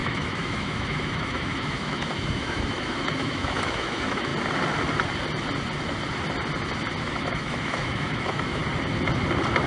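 Steady rainfall, an even hiss of falling rain with a few faint ticks of individual drops.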